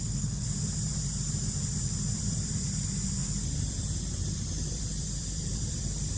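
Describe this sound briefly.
A steady low hum, like an engine running, under a constant high-pitched hiss.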